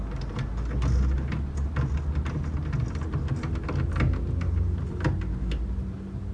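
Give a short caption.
Hand screwdriver driving screws back into the metal hard-drive bracket of an all-in-one PC: scattered small clicks and taps of metal on metal, irregular, over a faint low rumble.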